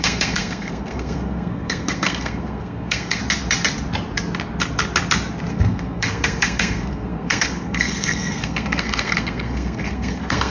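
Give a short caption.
Toy cars handled and set down on a wooden tabletop.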